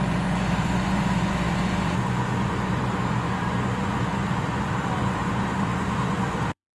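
Steady hum of an idling diesel railcar engine, with constant low tones; the deepest rumble drops a little over one and a half seconds in, and the sound cuts off suddenly near the end.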